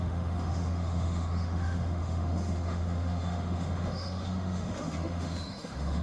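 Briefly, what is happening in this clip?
Heavy earthmoving machine's diesel engine running steadily under work, its low note dipping briefly now and then.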